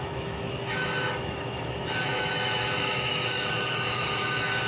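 Diesel horn from an HO-scale model locomotive's onboard sound system, played through its small speaker: a short blast about a second in, then a long held blast starting about two seconds in.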